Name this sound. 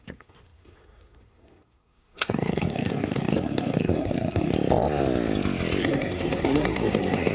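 earth auger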